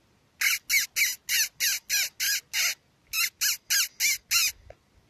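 A man's voice giving harsh, bird-like squawks as a predator call to lure a coyote: seven quick squawks at about three a second, a short pause, then five more.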